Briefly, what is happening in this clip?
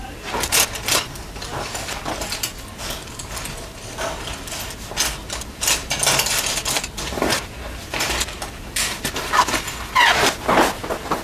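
Paintbrushes and painting tools clicking and rattling against each other as they are handled and packed into a fabric brush pouch, with rustling of the cloth; the pouch is zipped shut.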